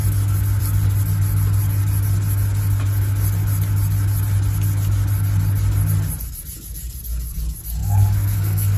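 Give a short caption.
Victorinox Huntsman pocket-knife blade being stroked back and forth across a 3000-grit sharpening stone, a soft rasping scrape of steel on stone.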